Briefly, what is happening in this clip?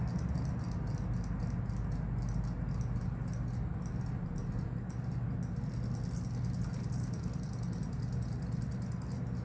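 Battery-powered WoLover robotic fish toys swimming in a plastic basin of water, their tail motors giving a fast, steady ticking rattle over a low hum.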